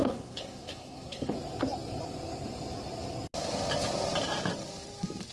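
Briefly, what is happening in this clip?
Fried noodles sizzling in a large steel wok.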